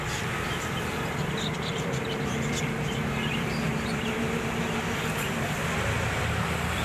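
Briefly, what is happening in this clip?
A flock of caged budgerigars chirping and chattering all together, over a steady low hum of street traffic.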